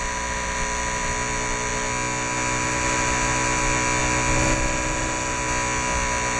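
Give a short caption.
Small RC airplane's motor and propeller running, heard from a camera on board the plane: a steady whine whose pitch wavers a little with the throttle.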